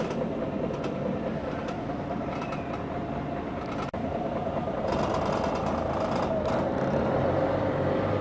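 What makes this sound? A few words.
bus engine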